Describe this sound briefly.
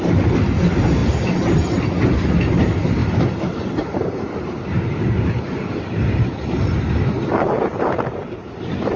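Pt47 2-8-2 steam locomotive and its train of carriages passing close by. The sound pulses rhythmically as the locomotive goes past.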